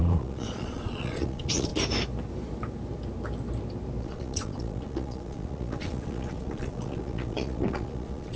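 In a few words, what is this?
person eating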